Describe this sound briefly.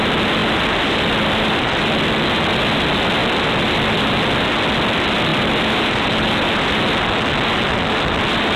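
Loud, steady rush of airflow and propeller noise picked up by a camera riding on a ParkZone T-28 Trojan electric RC plane in flight, with a faint steady hum underneath.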